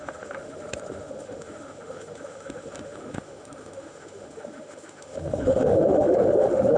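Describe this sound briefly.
Scuba diver breathing through a regulator underwater.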